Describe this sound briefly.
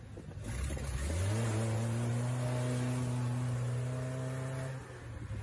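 UAZ off-roader's engine revving hard as it pushes through a muddy creek.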